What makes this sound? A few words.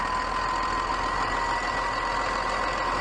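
diesel engine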